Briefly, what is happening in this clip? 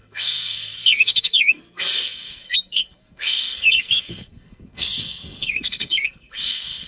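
A caged male leafbird (cucak ijo) singing without pause.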